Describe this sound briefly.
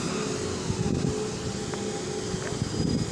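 Double-decker diesel bus pulling away, its drivetrain whining steadily.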